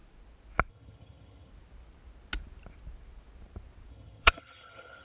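Shotgun: three sharp cracks about two seconds apart, the last and loudest about four and a half seconds in, followed by a steady high ringing tone.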